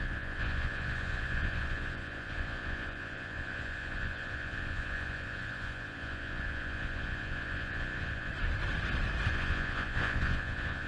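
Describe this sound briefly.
Quad bike engine running on the move, its revs rising and dropping back in steps.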